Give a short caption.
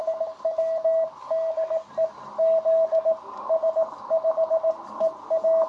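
Morse code (CW) on a ham radio transceiver: a single steady tone keyed on and off in rapid dots and dashes.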